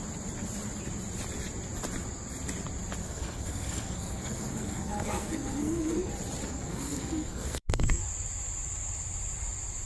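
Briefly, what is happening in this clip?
Insects buzzing in one steady high-pitched note, with soft footsteps through grass.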